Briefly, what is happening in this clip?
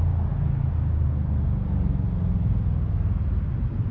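City street traffic.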